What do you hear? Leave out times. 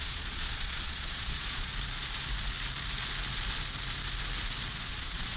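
Torrential rain pelting a car's roof and windscreen, heard inside the cabin as a steady, dense hiss over a low rumble.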